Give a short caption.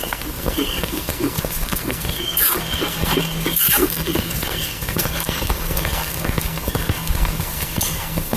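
Hoofbeats of a Gypsy horse cantering loose on sand, a string of soft irregular thuds, with a few short breathy rushes of noise now and then.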